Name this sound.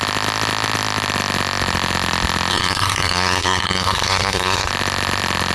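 model diesel engine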